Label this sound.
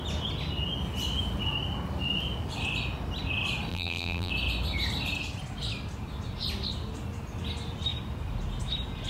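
songbirds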